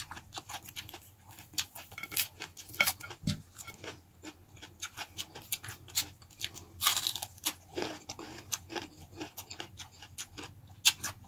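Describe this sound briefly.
Close-up eating sounds: many short crunchy chewing clicks with a few longer breathy slurps or breaths.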